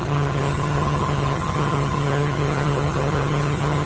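Fire engine's engine running steadily while driving its water pump: a constant low drone with a faint steady whine above it.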